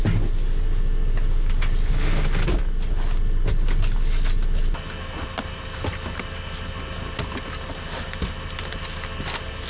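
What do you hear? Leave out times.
A few scattered clicks and knocks.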